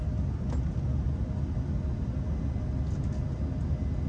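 Steady rumble of airflow and engine noise inside an Airbus A320 flight deck on approach, with a faint steady tone over it. A single light click comes just under half a second in.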